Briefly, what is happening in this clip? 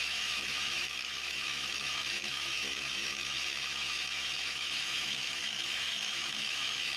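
Dual-action orbital polisher running steadily with a foam buffing pad pressed against a carbon fiber part, a constant electric-motor whine.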